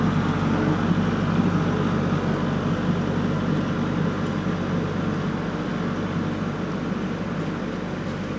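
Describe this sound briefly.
Kubota compact tractor's diesel engine running steadily as the tractor drives off.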